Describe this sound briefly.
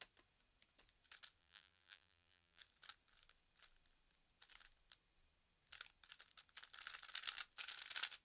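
3x3 speedcube being turned by hand in a speedsolve: a quick run of plastic layer-turn clicks, thickening into two stretches of fast, continuous rattling turns.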